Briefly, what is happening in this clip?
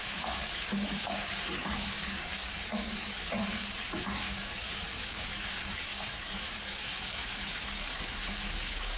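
Broccoli, carrots and onions sizzling in hot oil in a frying pan just after the broccoli goes in, with a steady hiss.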